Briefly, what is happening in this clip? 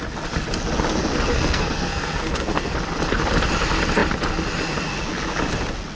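Wind buffeting the microphone of a mountain bike descending a rough downhill trail, with tyre noise and the bike rattling and knocking over bumps throughout.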